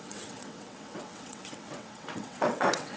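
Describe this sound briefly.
Scattered clinks, knocks and rustles of metal mount hardware, a mounting plate and a paper drilling template being handled and set down, about a dozen short separate sounds with gaps between them.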